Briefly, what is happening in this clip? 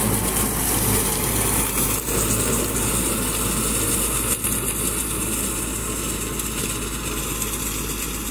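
Massey Ferguson 385 tractor's diesel engine running steadily under load as it pulls a straw cutter through rice straw.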